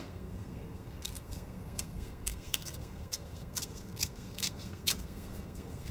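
A sealed paper envelope being slit open with a letter opener: a series of short, crisp paper rips at irregular intervals as the blade works along the flap, starting about a second in.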